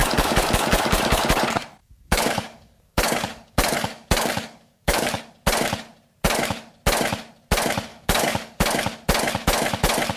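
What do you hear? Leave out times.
AR-15 rifle firing 5.56 rounds from a Magpul PMAG.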